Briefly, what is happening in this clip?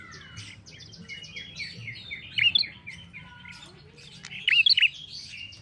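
Prenjak (prinia) singing.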